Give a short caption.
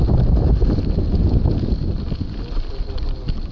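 Wind buffeting the microphone of a bike-mounted action camera, a steady low rumble with the rustle of tyres as a mountain bike rolls slowly along a tarmac path.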